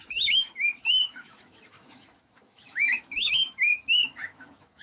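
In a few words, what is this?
cockatiel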